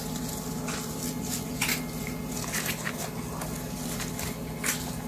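Hamster nibbling broccoli: faint, irregular short clicks, scattered a second or so apart, over a low steady hum.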